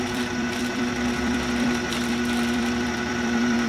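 Food processor motor running steadily on its low setting, grinding pine nuts and garlic into a paste for pesto, with a constant whine. A few faint crinkles of a plastic bag sound over it.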